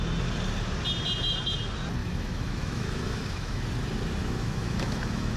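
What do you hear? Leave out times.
Street traffic heard from inside a minibus: a steady low engine rumble.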